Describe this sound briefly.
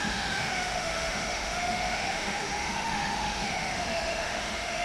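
GTO inverter whine of a DB Class 101 electric locomotive's Adtranz/ABB MICAS-S traction converter, heard from the coach coupled behind it: several tones that waver slightly in pitch over the steady rumble of the running train.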